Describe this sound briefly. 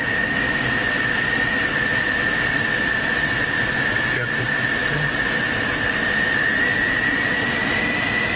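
Steady rush of air around the cockpit of an SZD-50 Puchacz glider in flight, with a continuous high tone that drifts slightly in pitch.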